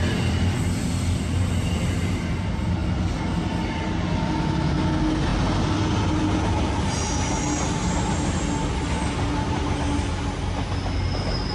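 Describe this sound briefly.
Container freight train's wagons rolling past close by, a steady loud noise of wheels on the rails.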